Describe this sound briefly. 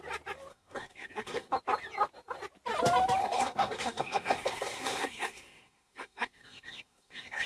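Bantam chickens clucking in a coop.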